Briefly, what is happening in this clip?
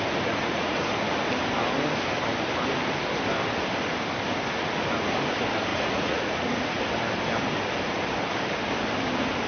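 Heavy rain falling hard and steadily, an even hiss that does not change.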